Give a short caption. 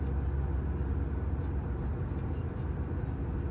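Airbus A319-115 cabin noise in cruise flight: a steady rush of airflow and engine noise, heaviest in the low bass.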